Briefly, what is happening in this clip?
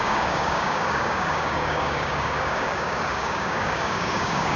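Steady rumble of a jet airliner's engines at low taxi power, mixed with gusting storm wind, swelling and fading several times.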